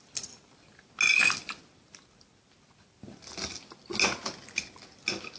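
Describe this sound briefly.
Close chewing and mouth sounds of someone eating kholodets, Russian jellied meat, with a few light clicks of a metal spoon against an earthenware bowl.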